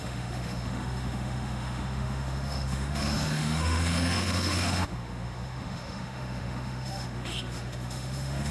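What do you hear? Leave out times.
Komatsu D51PX bulldozer's diesel engine running under load, its pitch climbing, falling and climbing again several times as the revs change. Faint intermittent high squeaks sound over the engine.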